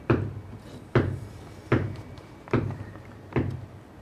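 A steady pulse of single knocks, five of them evenly spaced a little under a second apart, kept as a beat to count time by for a rhythm exercise.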